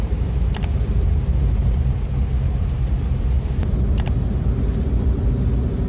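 Steady low rumble of a vehicle on the road, heard from inside the cabin, with a few faint clicks about a second in and again around four seconds.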